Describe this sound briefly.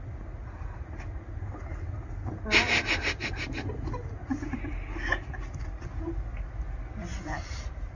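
Snow crunching and swishing as a person drops into it and sweeps arms and legs to make a snow angel.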